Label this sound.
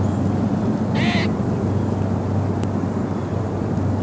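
animal call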